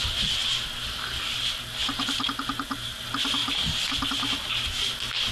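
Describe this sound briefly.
Livestock guardian dog puppies scuffling on a wooden plank floor during a tug of war, with irregular clicks and knocks of claws and paws scrabbling on the boards.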